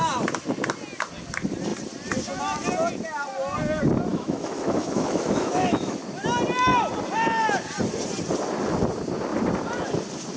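Scattered shouts and calls from soccer players and people on the sideline, heard across an open field with wind noise on the microphone.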